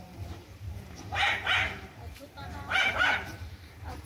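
A dog barking: two pairs of short barks, about a second and a half apart.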